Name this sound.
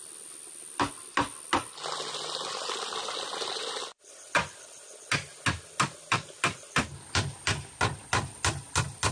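bamboo knocking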